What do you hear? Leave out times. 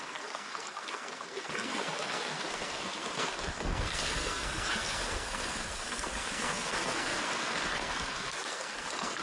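Sea water washing and swirling over shore rocks as the tide floods in: a steady rushing.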